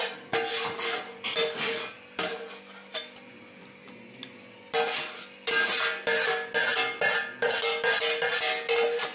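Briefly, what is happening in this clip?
Steel ladle scraping and clinking against a steel pan and small steel serving bowls as butter chicken gravy is spooned out, in three runs of rapid clinks with short pauses between, over a faint steady hum.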